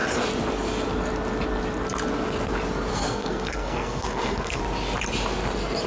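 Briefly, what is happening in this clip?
A person chewing a mouthful of rice and mutton curry close to a clip-on microphone, with many small wet mouth clicks.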